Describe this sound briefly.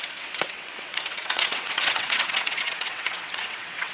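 Small hailstones falling on potted plants, many sharp little clicks off leaves, soil and the pot rims over a steady hiss, thicker in a few short spells.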